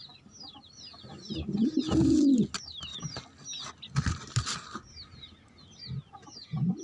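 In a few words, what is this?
pigeon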